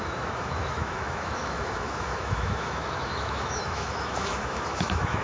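Honeybees buzzing steadily around an open hive, with a single short knock about four and a half seconds in.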